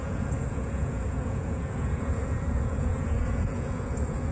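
Honey bees buzzing steadily around a busy hive entrance as pollen-laden foragers come and go.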